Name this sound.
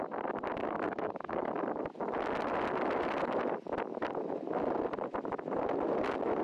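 wind noise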